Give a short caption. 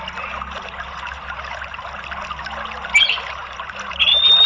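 Orange-headed thrush calling in separate phrases.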